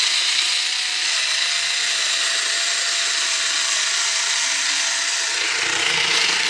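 Blue Ridge rechargeable rotary cutter running with a steady motor whine as its spinning blade cuts through corrugated cardboard. It stops near the end.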